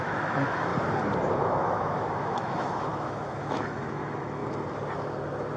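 Road traffic noise: a passing vehicle's rush swells over the first few seconds and then fades, with a couple of faint clicks.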